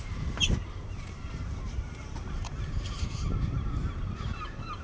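A flock of birds calling in short, quickly repeated notes, growing busier from about halfway in, over a low rumble.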